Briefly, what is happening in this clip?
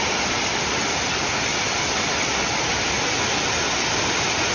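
Steady rush of a waterfall, San Antonio Falls pouring onto the rocks and the stream below, growing slightly louder as it is approached.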